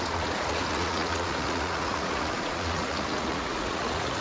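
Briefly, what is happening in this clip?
Mountain river water rushing steadily past a wading angler, heard close up, with a low rumble coming and going underneath.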